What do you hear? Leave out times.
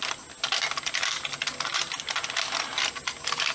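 Plastic LEGO bricks of a homemade 1x2x3 Rubik's cube clicking and clattering as its layers are twisted quickly during a solve, in a fast, irregular run of clicks.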